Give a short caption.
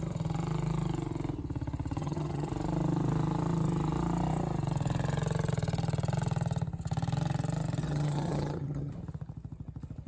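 Vintage dirt bike's engine revving up and down as it pulls the bike up a rocky climb.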